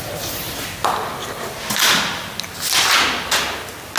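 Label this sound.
handling noise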